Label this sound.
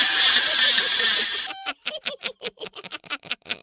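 laughter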